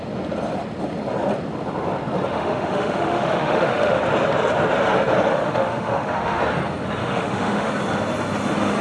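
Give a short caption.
Wheel loader with a box snow plow, its engine running as it pushes snow.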